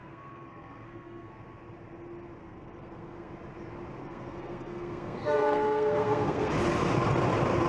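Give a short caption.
GE CM20EMP (CC206) diesel-electric locomotive hauling a passenger train past at close range.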